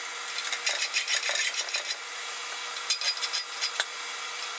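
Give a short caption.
A wire brush scrubbed in rapid back-and-forth strokes over a forged steel toasting fork, knocking off forge scale, in several runs with short pauses.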